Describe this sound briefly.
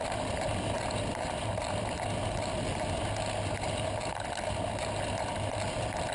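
Steady wind and road noise from a mountain bike riding a dirt road, as heard on the bike camera's microphone. The tyres rumble on the gravel, and the ride brings frequent small rattles and jolts.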